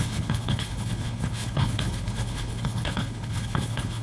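Chalk writing on a blackboard: a quick, irregular series of soft taps and short scratches as letters are written.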